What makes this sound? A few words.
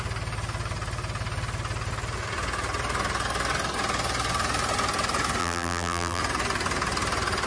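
tractor engine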